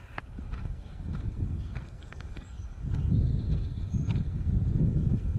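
Horse cantering on a sand arena: soft, irregular hoofbeats. A low rumble of wind on the microphone grows louder about halfway through.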